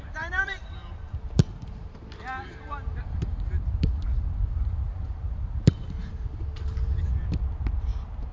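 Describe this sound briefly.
Footballs being kicked in shooting practice.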